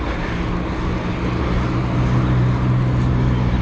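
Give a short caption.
Road traffic on a city street: cars and heavier vehicles passing with engine hum over a steady low rumble.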